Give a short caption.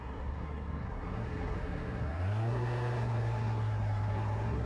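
Triumph Tiger 1200 Rally Pro's three-cylinder engine idling at a standstill.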